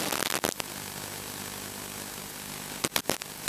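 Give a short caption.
Static hiss and a steady buzz on the audio channel of an analog FPV video link, broken by many sharp crackles as the signal drops in and out.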